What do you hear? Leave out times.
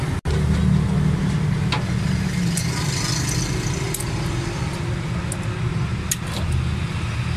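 Suzuki Alto 1000cc carburetted engine running steadily at idle with its valve cover off, with scattered light metal clinks of a spanner on the rocker-arm adjusters as the tappets are set.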